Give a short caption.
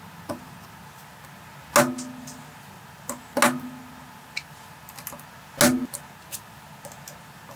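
Plastic building bricks being pressed and snapped together by hand: scattered light clicks.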